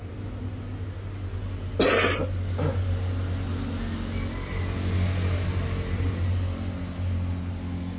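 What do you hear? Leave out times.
A steady low motor hum throughout.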